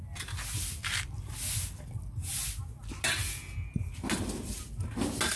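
Kitchen handling noises from food preparation: repeated short rubbing swishes, then several sharp clicks and knocks in the second half.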